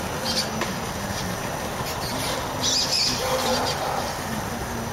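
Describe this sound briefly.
Axial SCX10 RC rock crawler's electric motor and gearbox whining faintly and unevenly as it creeps over rock slabs, with a few short, sharp, high chirp-like sounds standing out.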